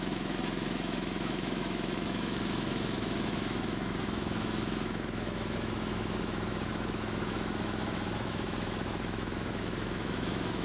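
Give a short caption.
Articulated mini tractor's engine running steadily under way at low road speed, heard close up from the driver's seat.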